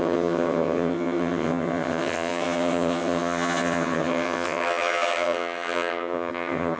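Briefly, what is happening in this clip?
Aston Martin DB11 engine running as the car pulls out and accelerates away, its note climbing and dropping again several times as it goes up through the gears.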